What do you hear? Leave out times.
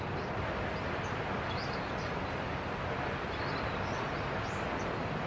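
Steady, even rush of Senpiro Falls, a tall waterfall falling down a granite cliff.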